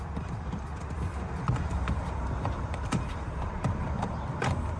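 Plastic retaining clips of a Subaru WRX's dashboard air-vent trim panel snapping loose as the panel is pulled off by hand: three sharp snaps about a second and a half apart, with lighter clicks between.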